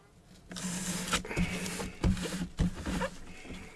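Gloved hands handling a cardboard helmet box: a quiet rustling and scraping, with a few light knocks as the box is turned, after a brief hush at the start.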